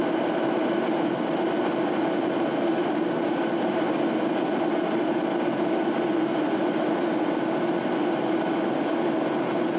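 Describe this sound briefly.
Steady cabin noise of a Boeing 737-800 in flight: airflow rush and the hum of its CFM56-7B engines, heard from a window seat beside the engine.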